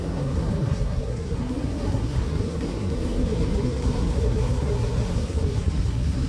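Audi RS4 B7's naturally aspirated 4.2-litre V8, with a stage 1 sport air filter, accelerating hard, heard from inside the cabin. The engine note climbs and drops at an upshift about a second in. It climbs again and drops at a second upshift near the end.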